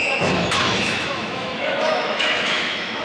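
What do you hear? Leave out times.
Ball hockey play with sharp knocks of sticks and ball.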